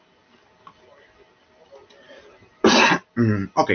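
A man coughs once, a short loud cough about three seconds in, after near silence broken only by a few faint clicks.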